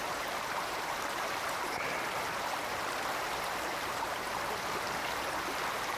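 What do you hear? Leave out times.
Fast, shallow river water rushing steadily over rapids.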